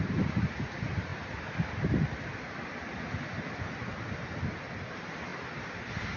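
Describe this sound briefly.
Cyclone wind and heavy rain: a steady rushing hiss of rain.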